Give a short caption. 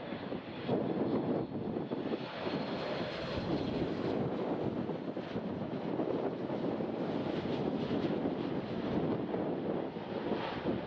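Boeing 737 airliner's twin jet engines on landing approach, passing low overhead.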